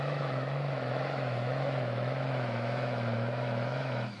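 John Deere farm tractor's diesel engine running hard and steady under heavy load while dragging a pulling sled. About four seconds in, the engine note drops away sharply.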